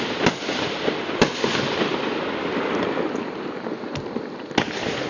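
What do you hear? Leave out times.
Multi-shot aerial firework going off.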